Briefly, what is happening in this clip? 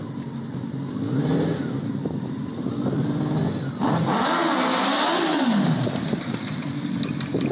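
Engine of a small tube-frame buggy revving in repeated short blips as it drives slowly, each rev rising and falling in pitch.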